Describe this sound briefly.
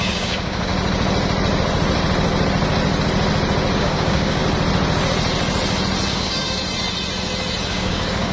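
Engine-driven circular sawmill running steadily with a constant hum, its blade ripping sengon (albasia) planks into beams and rafters, with the noise of the cut rising and falling as the planks are fed through.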